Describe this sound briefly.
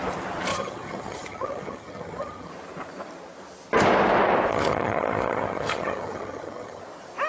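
Dogs barking repeatedly.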